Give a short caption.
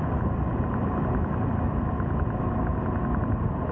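Royal Enfield Scram 411's single-cylinder engine running on the move.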